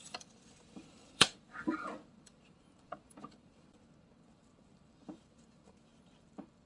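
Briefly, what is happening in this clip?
Masking tape being peeled from the border of a bullet journal page, with the paper handled under the fingers.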